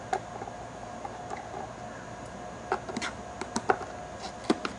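Small sharp clicks and taps of hands handling the plastic memory cover and its screws on the underside of a Panasonic Toughbook CF-29 laptop. Most of the clicks come in a cluster in the second half, over a faint steady hum.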